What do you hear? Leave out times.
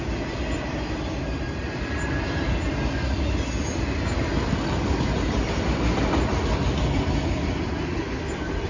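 Freight cars rolling past at close range.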